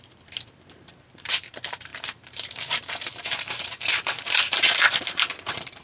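Foil wrapper of a hockey card pack being torn open and crinkled by hand. A sharp rip comes about one and a half seconds in, and the crinkling is densest and loudest around four to five seconds in.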